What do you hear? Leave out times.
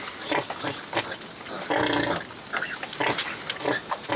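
A nursing sow and her suckling piglets grunting, in short irregular sounds that come throughout.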